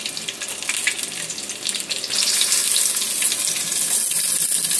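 Hot oil frying: a faint, steady hiss with scattered small crackles, growing a little louder about two seconds in.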